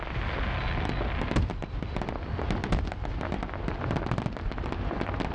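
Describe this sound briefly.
Aerial fireworks display going off in a dense, continuous barrage.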